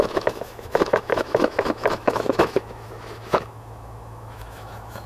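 Rigid cardboard retail box being opened by hand: a quick run of taps, scrapes and rustles as the lid is worked off and the inner box handled, then one last sharp tap about three and a half seconds in.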